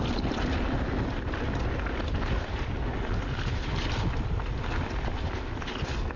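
Wind buffeting an action camera's microphone over the rattle and rumble of mountain bike tyres on a rough dirt trail at speed. It drops away abruptly near the end.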